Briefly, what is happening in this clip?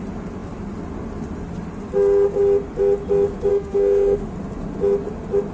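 Steady engine and tyre noise heard inside a moving car's cabin.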